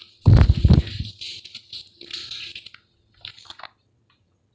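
Handling noise: a heavy thump about half a second in, then a few short crinkly rustles, as of a plastic-covered book and the phone filming it being moved.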